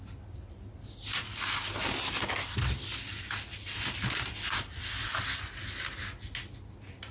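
A sheet of origami paper rustling and crackling as it is lifted, folded in half and creased flat against a tabletop, with a soft knock about two and a half seconds in.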